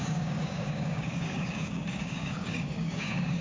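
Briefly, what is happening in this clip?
A steady low mechanical drone, with a faint high whine that comes and goes.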